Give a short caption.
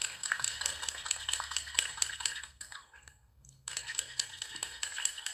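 A metal spoon stirs a mixture of potato juice and grated soap in a glass bowl, clinking and scraping against the glass in quick, even strokes.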